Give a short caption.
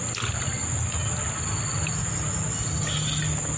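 Steady high-pitched drone of insects in the surrounding vegetation.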